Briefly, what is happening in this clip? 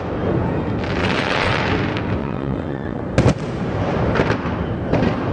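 Fireworks going off without a break: dense, irregular crackling pops and bangs.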